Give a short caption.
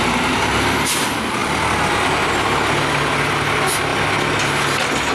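Heil Durapack SST automated side-loader garbage truck working a cart at the curb: its engine runs steadily under air-brake hisses and several sharp clanks as the mechanical arm grabs, lifts and dumps the cart.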